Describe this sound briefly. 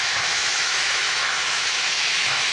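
Nickel Plate Road No. 765, a 2-8-4 Berkshire steam locomotive, hissing loud and steady as it works slowly uphill at a crawl, close to stalling under its load.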